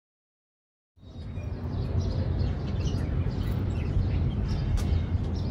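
Dead silence for just over a second, then faint outdoor ambience with small, scattered bird chirps.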